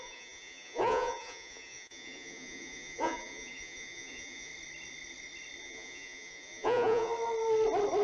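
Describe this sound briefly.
Dogs barking.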